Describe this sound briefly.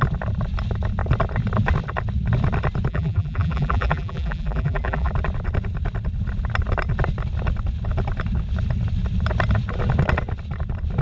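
A vehicle driving fast over a rough dirt road, heard from inside the cabin: a loud, steady low rumble from the engine and tyres, with constant small rattles and knocks as it jolts over the bumps.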